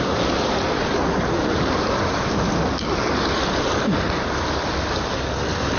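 Steady rush of wind and waves washing on the shore, with wind buffeting the microphone and a few faint clicks.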